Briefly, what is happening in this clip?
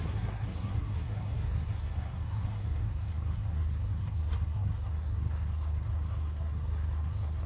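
Cessna 172 landing: airflow rushes over the outside-mounted camera during the final approach and touchdown.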